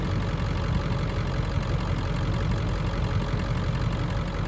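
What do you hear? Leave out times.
2000 Ford F-550 Super Duty truck engine idling steadily, heard up close with the hood open.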